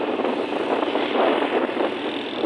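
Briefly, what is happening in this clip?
Wind buffeting the microphone on a moving Honda motorcycle, with the bike's engine running underneath; the rush rises and falls unevenly.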